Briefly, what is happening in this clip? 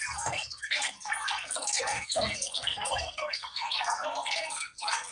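Small paintbrush dabbing and stroking white vinyl paint onto a wooden cutting board.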